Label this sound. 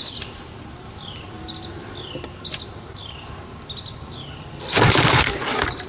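animal call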